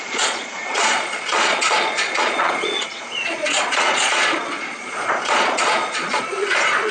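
Repeated sharp metallic clanks and rattles from a steel-barred cage door and its padlocked latch, coming irregularly from about half a second in.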